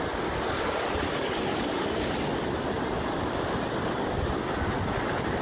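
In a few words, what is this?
ocean waves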